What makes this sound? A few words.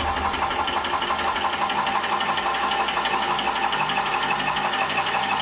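tubing cutter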